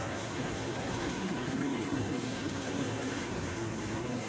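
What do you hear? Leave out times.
Cars of a loaded BNSF slab train rolling steadily past at close range: a continuous rumble and clatter of wheels on rail joints, with thin, steady high squeals from the wheels over it.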